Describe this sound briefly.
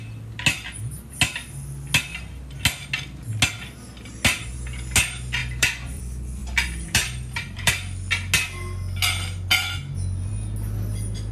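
Sledgehammer striking a steel tyre lever driven in at the bead of a tubeless truck tyre on its steel rim, to break the bead loose.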